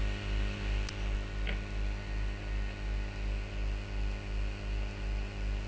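Steady electrical mains hum from the recording setup, pulsing a couple of times a second, with two faint short clicks about a second and a half and one and a half seconds in.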